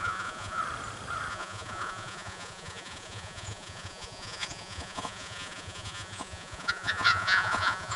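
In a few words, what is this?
turkey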